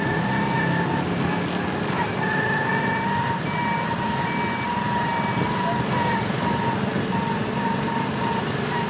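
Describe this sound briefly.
Motorcycle engine running steadily while riding, with a faint whine that drifts slightly in pitch and wind noise on the microphone.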